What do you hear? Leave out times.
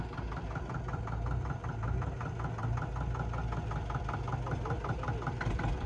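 Steam engine driving a threshing machine.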